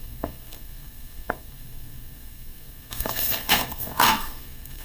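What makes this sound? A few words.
plastic wrapping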